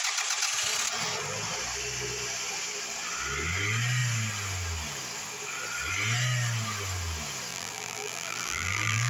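2003 Toyota RAV4's 2.0-litre VVT-i four-cylinder engine catching and starting, settling to an idle, then revved up and let back down three times, each rev a few seconds apart.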